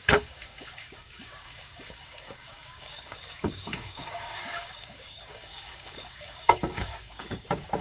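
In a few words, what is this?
insects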